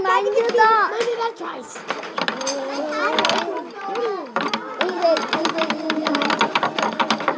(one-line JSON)
{"title": "Pobalscoil Chorca Dhuibhne, Spa Rd, Dingle, Co. Kerry - Drawing to sound", "date": "2014-10-13 14:00:00", "description": "Collaborative drawing 2nd year students Pobalscoil Chorca Dhuibhne, Dingle, Co. Kerry\nDrawing to sound pencil on paper perspex disc", "latitude": "52.14", "longitude": "-10.27", "altitude": "21", "timezone": "Europe/Dublin"}